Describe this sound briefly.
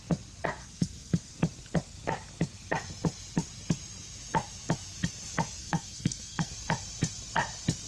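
Pestle pounding red chillies in a mortar.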